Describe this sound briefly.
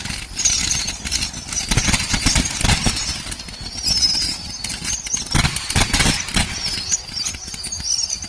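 Fireworks display: ground fountains hissing and crackling, with high wavering whistles and scattered bangs.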